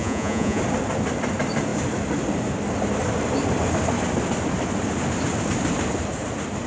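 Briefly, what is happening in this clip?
Enclosed autorack freight cars rolling past close by: a steady rumble of steel wheels on rail, with a few clicks over rail joints and a steady high ring above it.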